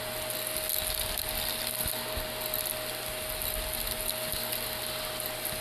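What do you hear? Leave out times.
Shark Navigator upright vacuum running on carpet, a steady whooshing hiss with a constant motor tone.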